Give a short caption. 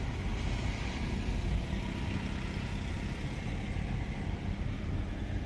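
Steady engine and road rumble of a moving ambulance, heard from inside its cabin, with the noise of passing city traffic.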